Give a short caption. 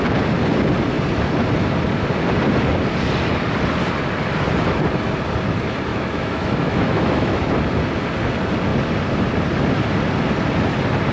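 Wind rushing over the microphone during a motorbike ride, with the bike's engine running underneath.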